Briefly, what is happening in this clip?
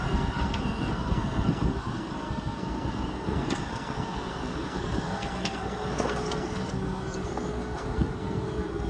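Fendt 724 Vario tractor's six-cylinder diesel engine working steadily under load, pulling a Kverneland five-furrow reversible plough through the soil.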